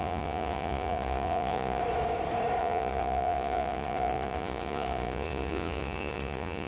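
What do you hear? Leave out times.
Inside a MARTA rapid-transit rail car running along the track: a steady rumble of wheels and car body, with a few faint clicks.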